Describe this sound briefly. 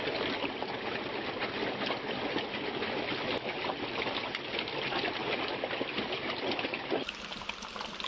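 A dense crowd of catfish thrashing and splashing at a pond's surface as they fight over fish feed.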